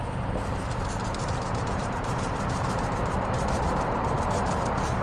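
Pepper being shaken from a tin into a pot of simmering chicken and noodles: a steady soft hiss with many light, irregular ticks.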